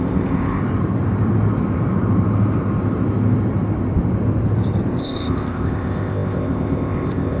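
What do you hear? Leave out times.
Steady low outdoor rumble with a faint hum, like distant traffic and wind.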